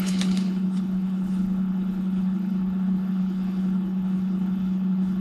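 A short clatter of a plastic model-kit sprue being handled and turned over, a few sharp clicks a fraction of a second in and one more about a second in, over a steady low hum.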